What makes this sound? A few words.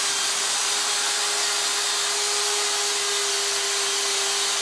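power drill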